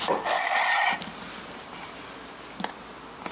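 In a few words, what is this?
knife cutting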